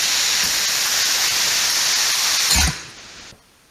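Steady hiss of water spray from the nozzles of an industrial spray cooling pond. It cuts off abruptly about three seconds in, just after a soft low thump.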